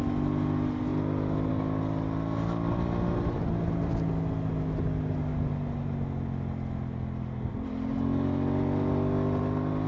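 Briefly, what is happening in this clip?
Aprilia Tuono 660's 659 cc parallel-twin engine under way, heard from the rider's seat. The revs climb and fall repeatedly with short breaks between climbs.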